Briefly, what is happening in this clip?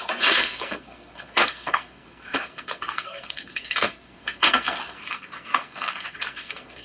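Foil trading-card pack wrappers crinkling as they are handled and opened, with irregular crackles and small clicks and taps throughout.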